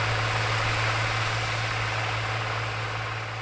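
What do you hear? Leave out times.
Large diesel farm tractor working steadily under load while pulling a field cultivator through tilled soil: a constant deep engine drone under a broad rushing noise.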